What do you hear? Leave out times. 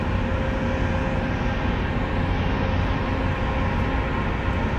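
Steady low machinery drone from the large heavy-lift crane vessel BOKALIFT 1 under way close by, with a constant mid-pitched hum over a noisy rumble.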